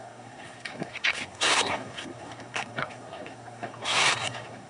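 Hands working with small parts and hand tools on a wooden pinball playfield: scattered light clicks and knocks, with two short rustling scrapes, one about one and a half seconds in and one about four seconds in. A faint steady hum runs underneath.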